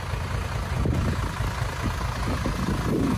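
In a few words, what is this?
truck engine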